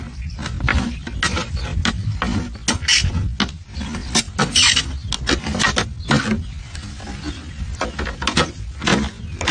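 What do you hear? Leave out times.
Knife blade cutting and prying slits into the side of a thin clear plastic bottle.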